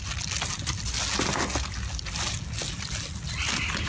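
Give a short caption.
Thin plastic disposable gloves crinkling and loose potting soil rustling as it is scooped and pressed into small plant pots. A few sharp taps stand out.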